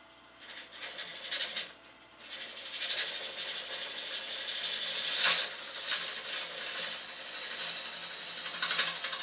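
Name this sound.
wood lathe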